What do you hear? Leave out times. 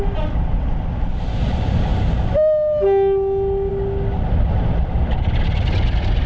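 Diesel locomotive horns sounding in several short blasts over the heavy, continuous running of locomotive engines and trains on the rails.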